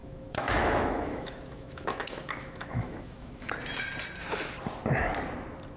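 Bowtech Core SR compound bow released from full draw about half a second in: a sharp shot that fades over about a second. It is followed by scattered clicks and rustling as arrows are handled.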